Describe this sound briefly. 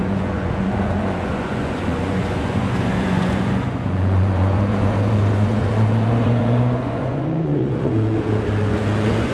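Several cars' engines passing one after another through city traffic, each a steady drone over road noise.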